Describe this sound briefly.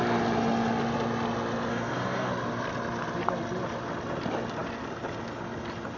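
Electric motor and propeller of an RC aerobatic model plane.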